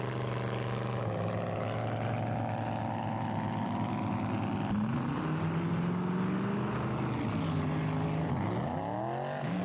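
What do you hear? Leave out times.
Mega mud truck engine revving hard under load, its pitch repeatedly climbing and falling as the truck drives through mud and dirt.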